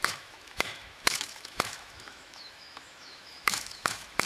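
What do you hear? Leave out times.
Neck knife blade working into dry wood.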